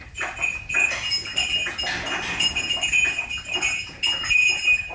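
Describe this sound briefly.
Slovenský kopov puppies playing and scuffling, with a rapid run of short yips, clicks and scrapes. A high-pitched whine comes and goes over it, strongest in two stretches.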